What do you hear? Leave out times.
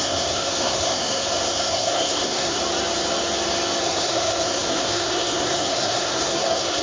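Cook's AC-36 bandsaw mill running steadily, its engine and band blade going with a strong high hiss as the saw head travels along a cant.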